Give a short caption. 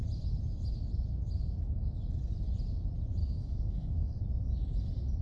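A chorus of small birds chirping over a steady low rumble.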